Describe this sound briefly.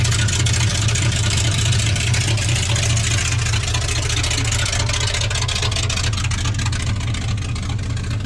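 Buick 225 Dauntless V6 in a 1948 Willys CJ-2A Jeep, idling steadily through a newly installed dual straight-pipe exhaust, with a deep steady note.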